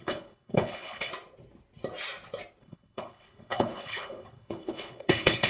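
A spoon scraping and clinking irregularly against a bowl as oiled, seasoned potato chunks are stirred, ending in a quick run of rapid clinks near the end.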